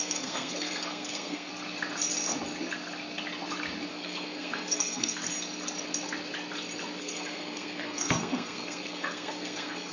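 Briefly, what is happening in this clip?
Steady household hum and hiss with scattered soft rustles and light thumps from kittens playing with a wand toy on a rug.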